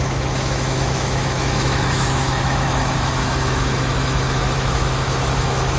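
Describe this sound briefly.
Truck crane's diesel engine running steadily while hoisting a load.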